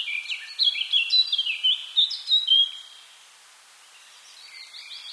Suburban Forest Birds
The sound of birds singing in springtime in a suburban forest. It was recorded with the internal microphones of Sony PCM-D100 and then filtered to remove low-frequency rumble.
ambience, field-recording, birdsong, nature, spring, suburban, ambiance, birds, bird, forest